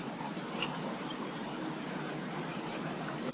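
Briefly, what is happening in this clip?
Small birds feeding at a garden feeder: sharp, irregular pecking taps and clicks, with a few short, high chirps now and then.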